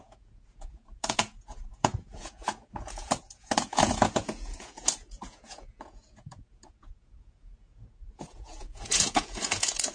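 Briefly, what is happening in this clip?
Cardboard door of a LEGO advent calendar being pressed and pried open.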